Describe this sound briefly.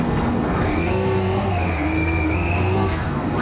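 Drift car engine at high revs heard from inside the cockpit.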